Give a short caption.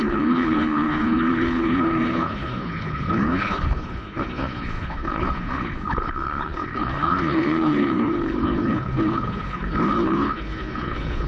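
Dirt bike engine revving hard and dropping off again and again as the rider accelerates, shifts and slows through the motocross track, heard up close from the bike's onboard camera.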